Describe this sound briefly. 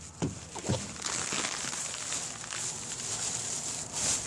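Footsteps on wooden porch steps.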